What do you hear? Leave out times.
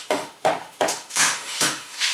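A hard-boiled egg knocked repeatedly on a wooden table to crack its shell for peeling.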